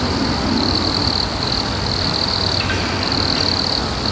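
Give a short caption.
Wood crickets (Nemobius sylvestris) singing in chorus: a soft, continuous high churring trill that swells and fades a little in strength.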